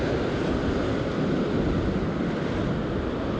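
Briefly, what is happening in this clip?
Ocean surf breaking and washing over a rock platform, a steady rushing of whitewater, with wind buffeting the microphone.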